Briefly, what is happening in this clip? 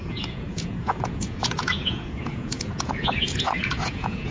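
Fingers picking through the soft flesh of an opened freshwater pearl mussel, with scattered small clicks and crackles.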